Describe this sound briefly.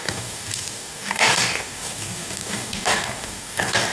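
Handling noise from a Beretta Model 1931 semi-automatic rifle as its short-recoil barrel is worked back and forth in its brass sleeve: scattered light metallic clicks and knocks.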